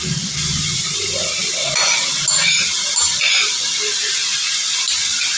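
Raw prawns being tipped from a bowl into a frying pan of hot onion-tomato masala, which sizzles steadily. A utensil clinks and scrapes against the bowl and pan in a quick run of sharp clinks about two to four seconds in, with two lighter ticks near the end.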